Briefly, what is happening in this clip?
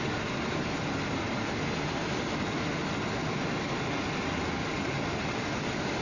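Bench grinding wheel running steadily, with a small metal Barlow pocketknife part held against its edge and being ground.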